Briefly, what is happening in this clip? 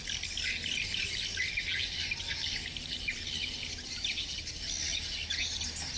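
Swiftlet calls: dense, continuous twittering of many rapid overlapping chirps. This is the swiftlet-calling sound used to lure swiftlets to a swiftlet house. A steady low hum sits underneath.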